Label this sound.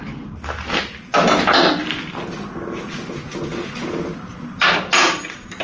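ratchet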